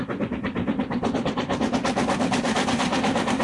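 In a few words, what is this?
steam train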